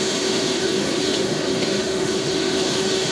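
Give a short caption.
Tempeh and salted fish sizzling in a wok while a metal spatula stirs and scrapes the pan, with small scattered clicks from the spatula. A steady hum runs underneath.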